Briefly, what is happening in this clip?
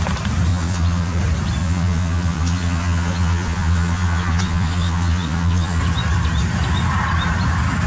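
A steady low hum of a running engine or motor.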